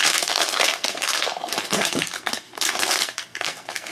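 A foil blind-box bag crinkling and crumpling as hands work it open, an uneven run of sharp rustles.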